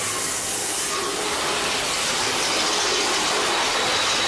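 Mine-train roller coaster running along its track: a steady rushing, rumbling noise of the train in motion.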